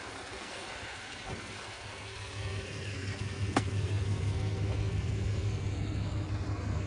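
White Ram pickup truck's engine running as the truck pulls away from the curb and drives off, its low engine sound growing louder from about halfway. A single sharp click near the middle.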